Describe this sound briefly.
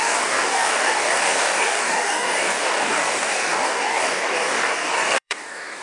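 Floodwater rushing: a swollen, muddy stream in spate after heavy rain, loud and steady.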